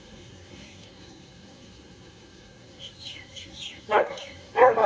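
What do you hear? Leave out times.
Birds calling.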